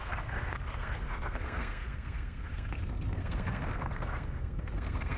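Steady wind rumble on a rider-worn clip-on microphone as a downhill mountain bike descends a soft dirt trail, with tyre noise and many small clicks and rattles from the bike over the bumps.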